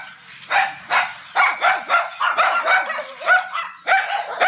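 Farmyard animals calling in a quick run of short, high yelping cries, two or three a second, overlapping one another.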